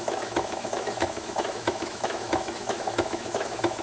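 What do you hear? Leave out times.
Domestic sewing machine stitching free-motion quilting with a spring-loaded darning foot, the needle and hopping foot making a fast, steady clatter of clicks.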